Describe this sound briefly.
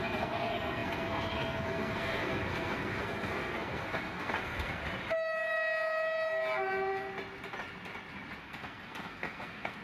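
Pakistan Railways diesel-electric locomotive GRU-5024 running past.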